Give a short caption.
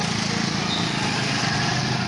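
Street traffic, with a motorcycle engine passing close by.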